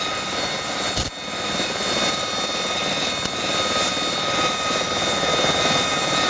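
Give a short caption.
Gazelle helicopter's Turbomeca Astazou turboshaft running on the ground with the rotors turning: a steady, high-pitched turbine whine made up of several constant tones over a rushing noise.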